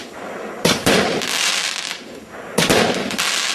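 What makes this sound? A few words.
fireworks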